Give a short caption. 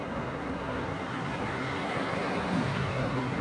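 Road traffic: a car passing on the street.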